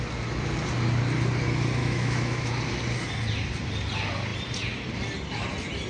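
Low, steady hum of a motor vehicle's engine running close by, swelling for a couple of seconds about half a second in and then easing. Faint bird chirps come in near the end.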